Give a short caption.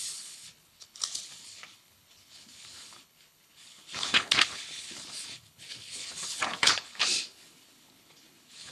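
Pages of a 1940 paper magazine being handled.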